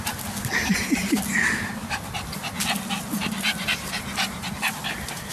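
A Staffordshire bull terrier puppy and a Shih tzu playing tug over a lead, with dog panting and three short, sharp yelps close together about half a second in.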